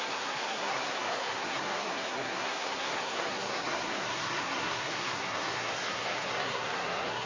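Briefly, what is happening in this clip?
Wind rushing over the microphone of a camera mounted on the outside of a fast-moving car, a steady loud hiss in which no clear engine note stands out.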